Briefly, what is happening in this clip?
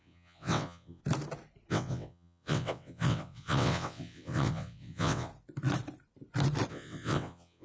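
Kitchen knife chopping carrots into strips on a wooden cutting board.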